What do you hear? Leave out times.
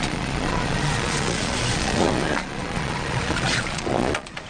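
Fishing boat's engine running steadily at trolling speed, a low even hum, under the rush of wind and the lake's swells.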